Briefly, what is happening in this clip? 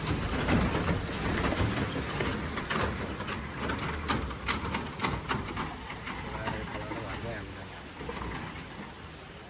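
A loaded Tata truck's diesel engine running as the truck drives through a shallow stream ford, with water splashing and stones crunching under the tyres.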